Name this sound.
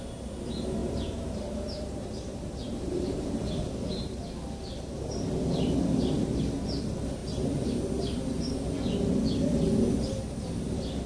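birds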